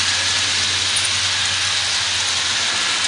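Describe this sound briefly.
Model diesel locomotive and coal hopper cars rolling along the track.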